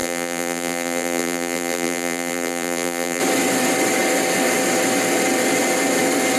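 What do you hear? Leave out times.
Metal lathe running steadily while a boring bar cuts a bearing bore in a metal hub: an even machine hum with several steady whining tones.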